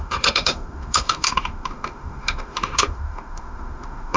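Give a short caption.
Small metal tools and parts clinking and clicking irregularly as they are handled and set down, a few clinks ringing briefly.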